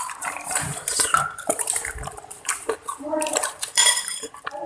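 A kitchen knife slicing peeled bananas over a metal pot, with clicks and clinks as the blade and slices meet the pot. The loudest is a sharp metallic clink about four seconds in.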